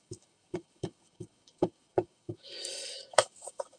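A run of light taps on the craft table, about three a second, with a short breath-like hiss near the end.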